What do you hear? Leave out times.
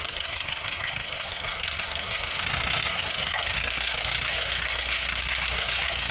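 Ursus C-360 tractor's diesel engine running while its front loader drives up to a silage pile, cuts out a block and lifts it.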